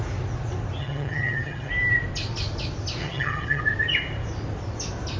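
Caged songbirds chirping in short notes, with a quick cluster of sharp chip notes about halfway through, over a steady low hum.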